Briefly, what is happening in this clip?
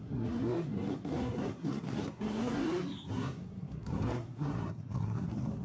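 Rock bouncer buggy engines revving hard under load as the buggies climb a steep dirt hill, the pitch rising and falling over and over.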